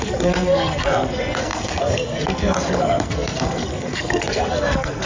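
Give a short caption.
Pickleball rally.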